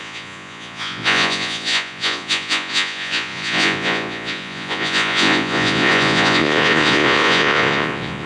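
Building debris clattering and crashing as an excavator demolishes the structure: a run of sharp knocks and clanks starting about half a second in, swelling into a louder crash of about two seconds near the end that then dies away.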